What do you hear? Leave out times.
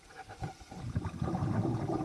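Exhaled air bubbling underwater in a pool, heard from below the surface.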